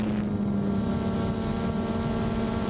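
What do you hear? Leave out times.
DJI Phantom 1 quadcopter's motors and propellers humming, heard from the camera mounted on the drone. Several close hum tones drift up and down in pitch as the throttle changes while it flies.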